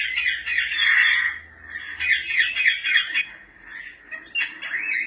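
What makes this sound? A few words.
parrot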